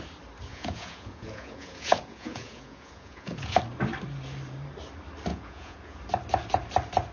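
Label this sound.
knife chopping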